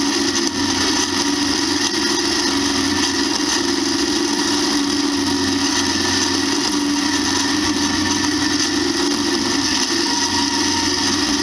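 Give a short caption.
1952 Allis-Chalmers WD's four-cylinder engine running steadily under load, loud and unbroken, together with the whir of its mounted two-row corn picker working through the corn rows.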